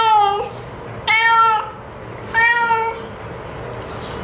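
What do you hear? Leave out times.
Domestic cat meowing over and over.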